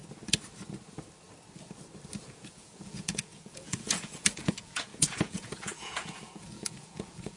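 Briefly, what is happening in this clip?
Irregular small clicks and knocks from hands working at the terminals of a plastic ELCI breaker: a screwdriver turning terminal screws, with ring terminals and wires being handled against the housing.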